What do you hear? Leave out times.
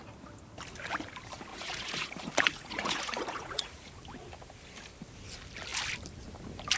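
Small choppy waves lapping and slapping irregularly against the hull of an inflatable boat.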